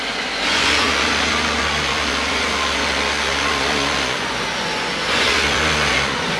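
Engine of a log loader with a grapple, revving up about half a second in, easing back, then revving again briefly near the end, with a thin high whine alongside.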